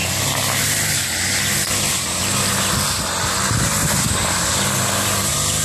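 A small engine drones steadily in the background, one even pitch, with a thin high whine above it. A few louder low bumps come about three and a half seconds in.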